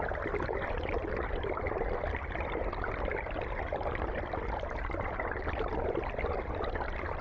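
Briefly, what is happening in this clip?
Underwater ambience: a steady rush of bubbling, gurgling water with a low rumble underneath.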